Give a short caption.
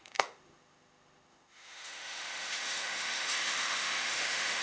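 Water running from a tap.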